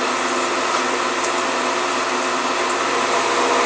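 Steady whirring hum of a small fan motor, with a few steady low tones and an even hiss, unchanged throughout.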